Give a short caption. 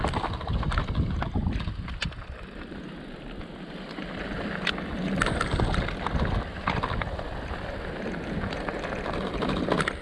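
Mountain bike riding over a rough, stony trail: tyres crunching on loose rock.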